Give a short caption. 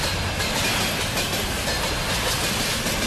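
Loaded container flatcars of a freight train rolling past close by: a loud, steady rumble of steel wheels on rail, with repeated clickety-clack as the wheelsets cross the rail joints.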